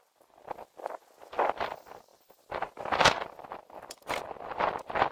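Hand trigger-spray bottle squeezed over and over, giving an irregular run of short, faint hisses, about two or three a second.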